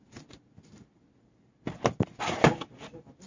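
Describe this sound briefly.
Dremel 2200 gas torch kit parts clicking and clinking irregularly as they are handled and set into their metal tin case.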